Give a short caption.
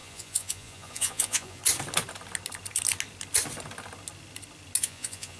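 A lock pick being zipped out across the four pin tumblers of a cheap padlock, over and over: many sharp, irregular clicks and snaps, in small clusters with short pauses as the tension is reset.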